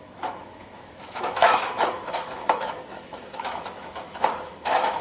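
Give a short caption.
Sugar glider clambering on a wire cage.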